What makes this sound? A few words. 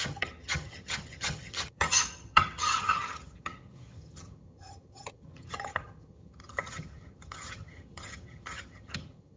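knife chopping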